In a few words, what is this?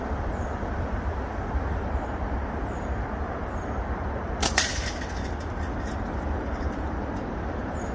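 slingshot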